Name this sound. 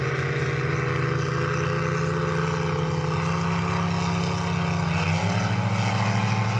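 motorboat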